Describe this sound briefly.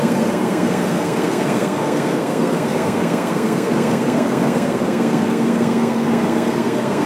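Salt-processing plant machinery running: a loud, steady mechanical din, with a low hum that rises out of it now and then.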